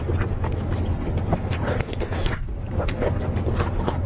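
Close-miked eating of lettuce-wrapped braised pork belly: irregular wet chewing clicks and smacks, with the rustle of lettuce leaves being folded around the meat. A steady low hum runs underneath.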